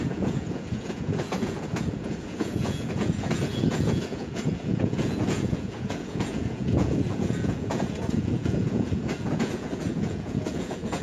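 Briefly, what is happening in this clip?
Passenger coaches of the 13UP Awam Express running on the rails, heard from an open carriage window: a steady, loud rumble with many sharp wheel clicks over the rail joints.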